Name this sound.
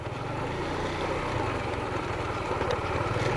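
motorcycle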